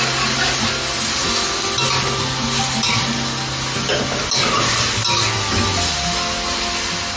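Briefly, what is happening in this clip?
Spatula stirring and tossing vegetables in a stainless steel wok.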